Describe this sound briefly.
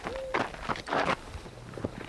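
Hurried footsteps on the forest floor.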